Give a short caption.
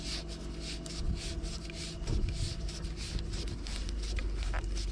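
A Penn Fierce III spinning reel being handled and fitted to a rod: rapid plastic-and-metal clicking and scraping, over a steady low rumble.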